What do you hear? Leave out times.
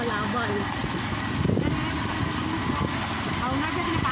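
A small engine running steadily under a moving ride, with people talking over it.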